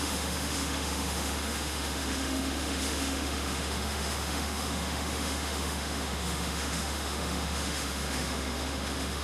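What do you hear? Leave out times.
Tractor driving a four-row cotton stalk shredder, running steadily as the shredder chops cotton stalks: an even, unbroken low engine hum with a haze of chopping noise and scattered faint ticks of flying debris.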